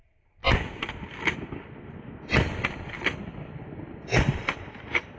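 Three shotgun shots about two seconds apart, each followed by echoes.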